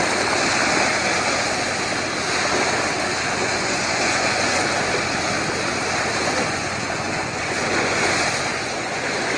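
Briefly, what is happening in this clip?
Wind on the microphone and waves on open water, a steady rushing wash.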